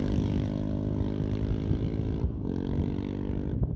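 Yamaha Raptor 660R quad's single-cylinder four-stroke engine running hard through an HMF Performance Series full exhaust as it pulls away on dirt, slowly getting quieter as it moves off.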